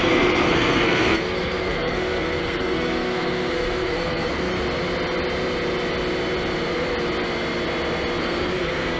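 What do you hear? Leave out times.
An electric double-deck regional train runs past with loud, even rolling noise.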